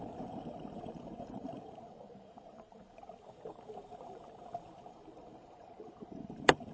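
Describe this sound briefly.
Underwater sound through a diving camera housing: a scuba diver's exhaled bubbles gurgling and rumbling in surges.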